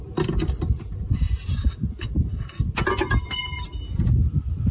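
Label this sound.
metal pipe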